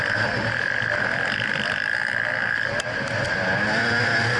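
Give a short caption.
2011 GasGas EC300 two-stroke enduro motorcycle engine running under throttle while riding, its pitch wavering up and down as the throttle is worked.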